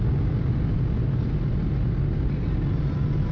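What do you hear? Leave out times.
Steady road and engine noise heard from inside a car cruising at highway speed, a constant low rumble with no change in pace.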